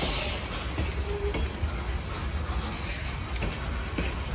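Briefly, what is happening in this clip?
Covered hopper cars of a freight train rolling past close by: a steady rumble of steel wheels on the rail, with a few brief clanks.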